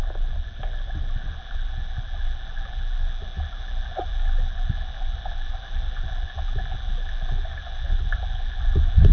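Underwater ambience picked up by a camera in its housing: a steady low rumble of moving water with faint scattered clicks and a faint steady whine. A louder low rushing surge starts near the end.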